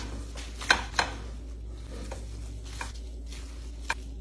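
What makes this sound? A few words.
food preparation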